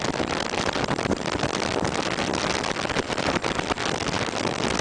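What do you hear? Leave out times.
Motorcycle riding at road speed.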